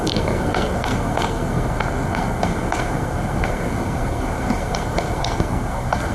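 A woodpecker pecking at tree bark while foraging for insects: faint, irregular light taps, a few a second.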